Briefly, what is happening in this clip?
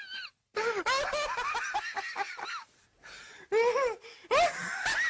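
A man in a helpless fit of laughter.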